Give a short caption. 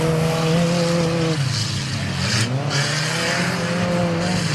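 Several compact pickup truck race engines running and revving hard around a track, their engine note rising and falling over and over as they accelerate and lift off.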